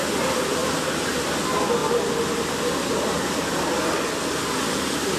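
Steady rush of falling water from an indoor waterfall cascade, an even noise with no breaks.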